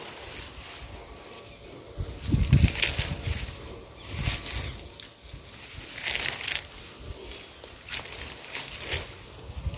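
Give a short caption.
Footsteps and rustling through a cornfield: dry leaves and twigs crunching underfoot and corn leaves brushing past, with irregular knocks and a few dull thumps.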